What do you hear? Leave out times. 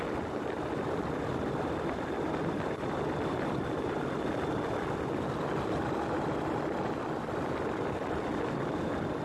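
Rotax 912 four-cylinder engine and pusher propeller of an open-cockpit microlight running steadily in cruise flight, mixed with wind rushing through the open frame.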